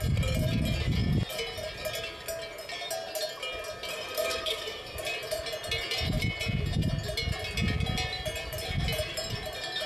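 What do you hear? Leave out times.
Many bells worn by a large flock of sheep clanking and tinkling together without a break as the flock moves along, with irregular low rumbles under them.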